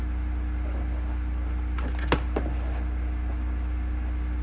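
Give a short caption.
Steady low electrical hum with a few short clicks.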